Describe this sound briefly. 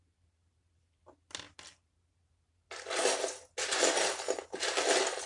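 Loose plastic Lego pieces clattering in repeated bursts as a hand rummages through them.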